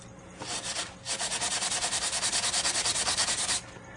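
Coarse metal scouring sponge scrubbing a zinc plate in quick, even strokes, about ten a second, after a short first scrape. It is scouring the dark surface deposits off the zinc electrode after its soak in pool acid.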